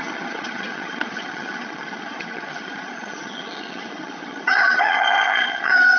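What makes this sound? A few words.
rooster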